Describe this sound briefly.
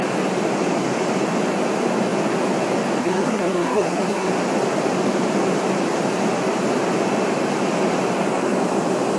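Steady cabin noise inside an MD-83 airliner in flight: rushing air and the drone of its Pratt & Whitney JT8D engines, even and unbroken throughout.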